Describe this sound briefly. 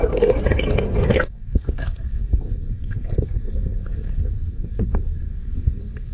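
Water rushing and gurgling over a submerged camera, heard from underwater: a loud, muffled, low rush scattered with small clicks and crackles.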